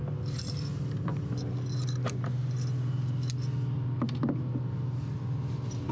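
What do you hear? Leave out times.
Stainless-steel backstay hardware clinking and tapping as the turnbuckle and clevis pin are worked free at the chainplate: a scatter of short metallic clicks at irregular intervals. A steady low motor-like hum runs underneath.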